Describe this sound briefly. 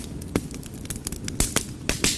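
Wood campfire crackling faintly.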